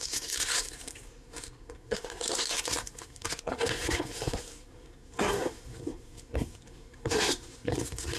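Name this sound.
shrink-wrap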